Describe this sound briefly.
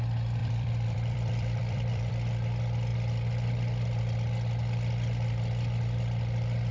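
Two V8 sports cars idling side by side.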